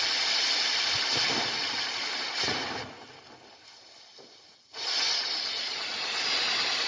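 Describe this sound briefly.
Afac Mega Sol firework sun wheel (60 g net explosive) spinning and hissing loudly as its drivers spray sparks.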